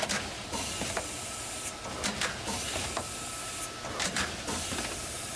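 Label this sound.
capping machine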